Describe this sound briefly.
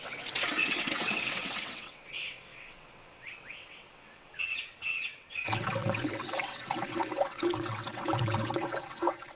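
Birds chirping.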